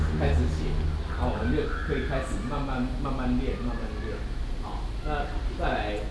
埔里國小, Puli Township - Vocal exercises
Students Choir, Vocal exercises
19 May, 08:26